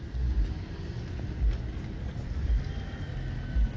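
Cars passing slowly on a wet road: engines running and tyres hissing on the wet surface, with irregular low rumbles.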